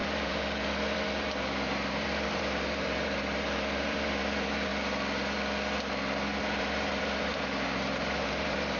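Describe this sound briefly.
Kubota compact tractor's diesel engine running steadily under load as it pulls a ridging plough through the soil.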